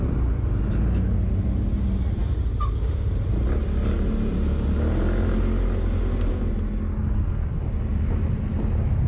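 Motorcycle engine running as the bike pulls away and rides off, with a steady low rumble of engine and road noise on the bike-mounted microphone.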